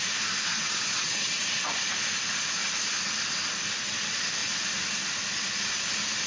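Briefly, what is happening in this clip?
Band sawmill cutting lengthwise through a log: a steady, high hiss from the blade in the wood, with the faint hum of the saw's electric motor underneath.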